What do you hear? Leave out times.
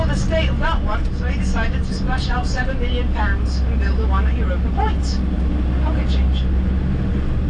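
Minibus engine and road noise heard from inside the cabin: a steady low rumble.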